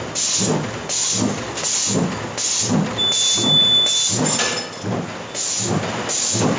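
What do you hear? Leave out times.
Six-track T-shirt plastic bag making machine running.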